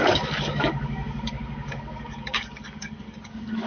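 A steady low, engine-like drone runs on, with sharp clicks and clatter as the TV circuit board and chassis are handled, the loudest clicks near the start and another about two and a half seconds in.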